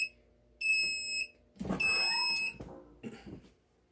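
MPress clamshell heat press timer beeping three times, each beep about two-thirds of a second, a little over a second apart. It signals that the 10-second press at 350 degrees is up.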